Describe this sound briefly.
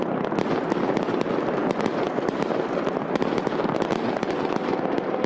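Fireworks and firecrackers going off all over a city at once: a dense, continuous crackle of countless bangs with no pause.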